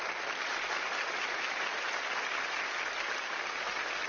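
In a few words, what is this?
audience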